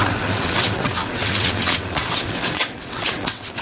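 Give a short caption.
Hands pressing and smoothing a raw minced-meat mixture in a metal baking pan.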